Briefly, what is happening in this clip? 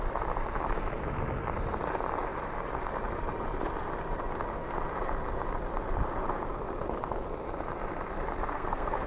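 Lectric e-bike riding along a road, with a steady crackling rush of tyre and riding noise.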